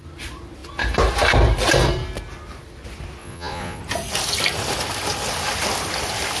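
A few sharp knocks about a half to one and a half seconds in, then tap water running steadily onto taro leaves in a basin from about three and a half seconds in.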